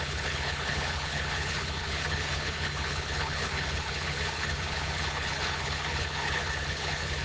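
1977 Harley-Davidson XLCR's 1000cc Ironhead V-twin engine idling steadily on its first fire-up.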